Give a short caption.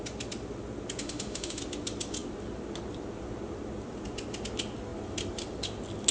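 A knife slicing thin rounds from a raw peeled potato: bursts of short crisp clicks in quick runs.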